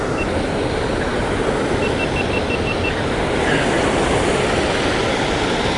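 Steady rush of river water pouring over a low concrete dam, with a brief run of about six faint, evenly spaced high ticks about two seconds in.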